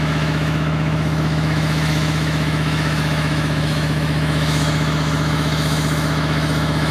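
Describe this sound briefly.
The 612 hp V10 biturbo Mercedes diesel engine of an ACO 460 articulated tractor running steadily under load while towing an implement. It is a low, constant-pitch drone with no revving, and it grows gradually louder as the tractor approaches.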